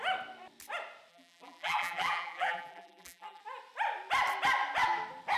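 A nervous cockapoo barking at the grooming clippers: quick sharp barks, about three a second, in three bursts with short pauses between.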